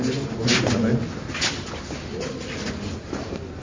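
A voice speaking in short phrases with pauses, the news narration carrying on through a gap in the transcript.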